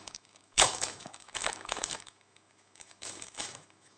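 Foil trading-card pack wrapper being torn open and crinkled by hand, in a few short rustles, the loudest about a second in.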